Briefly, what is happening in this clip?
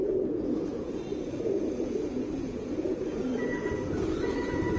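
Domestic pigeons cooing together in a loft, a steady overlapping low murmur with no break.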